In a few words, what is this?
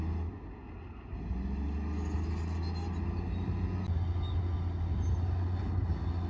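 bulldozer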